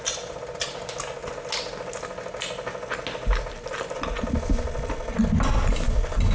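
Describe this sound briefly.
Close-up eating sounds.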